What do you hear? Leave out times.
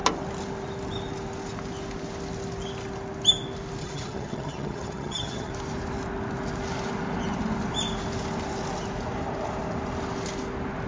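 Brown-eared bulbuls feeding in a berry-laden shrub.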